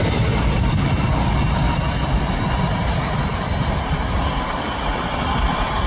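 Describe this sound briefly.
Irish Rail 8520 class DART electric multiple unit pulling away and accelerating past.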